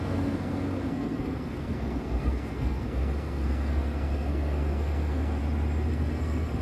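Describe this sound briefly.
Heavy truck's engine running at highway speed, heard from inside the cab: a steady low drone over road noise.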